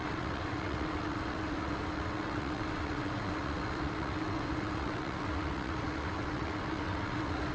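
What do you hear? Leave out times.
Steady flight-deck noise of a Learjet in flight: rushing airflow and the drone of its rear-mounted turbofan engines, with a constant low hum running under it.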